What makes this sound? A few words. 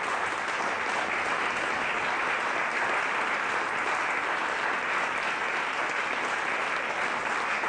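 applause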